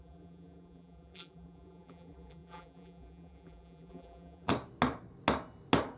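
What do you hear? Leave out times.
Claw hammer striking on the workbench.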